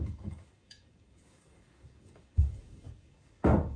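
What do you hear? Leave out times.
A handful of separate knocks and clunks of kitchen things being handled and set down on a counter.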